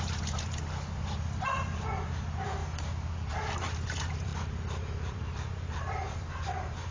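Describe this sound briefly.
Dogs vocalizing while they play: a string of short, pitched whines and whimpers.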